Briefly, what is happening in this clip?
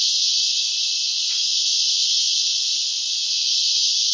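Dense insect chorus.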